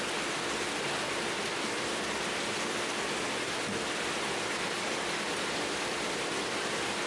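Steady rushing water noise of an aquarium's water flow, with a faint steady hum under it.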